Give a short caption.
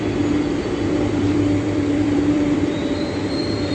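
A train at a station platform humming steadily and low.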